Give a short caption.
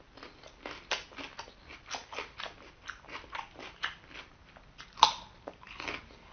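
A person chewing and crunching a hand-eaten mouthful of rice, vegetable curry and raw salad close to the microphone: faint, irregular crisp crunches and mouth clicks.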